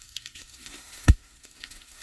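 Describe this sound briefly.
Dry grass stalks rustling and crackling.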